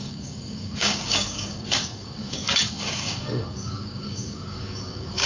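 Large knife chopping through a banana bunch's stalk: about six sharp cuts at uneven intervals. Insects trill steadily in the background.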